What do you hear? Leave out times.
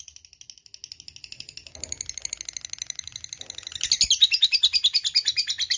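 Lovebird ngekek: long runs of fast, high, chattering trill, four in all.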